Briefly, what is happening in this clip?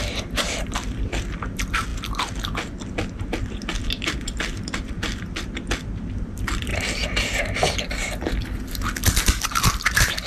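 Close-miked chewing and crunching of pani puri, the crisp fried puri shells crackling between the teeth.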